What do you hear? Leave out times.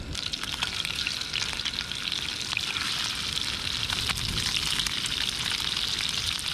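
Strips of raw fish sizzling and crackling in hot oil in a frying pan on a portable gas camp stove.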